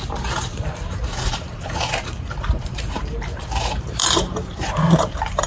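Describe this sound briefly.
Labradors and a person eating watermelon: irregular wet chewing, crunching and slurping.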